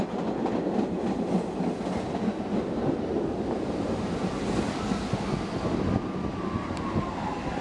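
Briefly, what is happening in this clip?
R68 subway train pulling into the station.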